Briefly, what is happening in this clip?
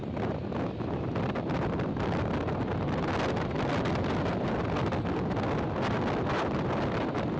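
Wind rushing over the microphone of a camera held up on a moving motorcycle: a loud, ragged, gusting rush, with the motorcycle's running noise mixed in beneath.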